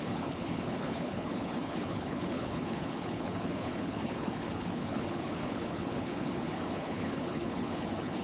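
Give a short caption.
Steady, even cockpit noise of a Boeing 737 descending on approach, a low rushing of airflow and engine hum with no change in level.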